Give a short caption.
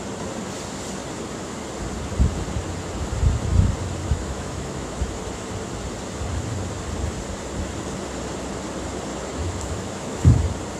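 Steady background hiss with a faint high-pitched whine, broken by a few soft low thumps.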